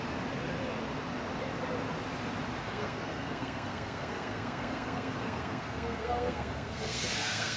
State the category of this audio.
Sound effects > Vehicles